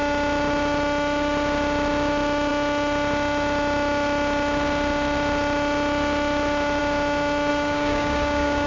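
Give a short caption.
RC helicopter's new engine and rotor running loud and close, a steady whine held at an almost even pitch while the helicopter flies.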